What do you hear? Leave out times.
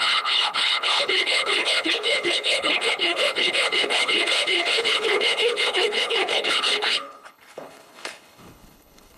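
A hand file rasps back and forth in quick repeated strokes on a metal part clamped in a vise.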